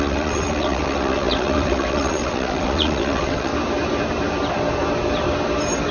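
Steady low hum of a motorized zip-track exterior shade as it lowers its screen, with short high bird chirps every second or so.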